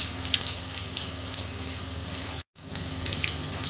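Cumin, mustard seeds and garlic sizzling in hot oil in a small frying pan, a tempering for dal: a steady hiss with frequent irregular small crackles and pops. The sound cuts out for a moment about two-thirds through.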